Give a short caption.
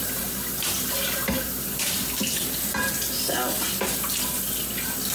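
Kitchen faucet running into a stainless steel sink while a pan is scrubbed with a dish brush, with scattered knocks of the pan against the sink.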